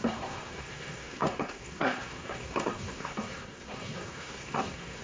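Silicone spatula scraping and knocking against a nonstick frying pan as a thick, sticky date-and-nut mixture is pushed and gathered. About half a dozen irregular scrapes, the loudest about one and a half seconds in, over a faint steady hiss.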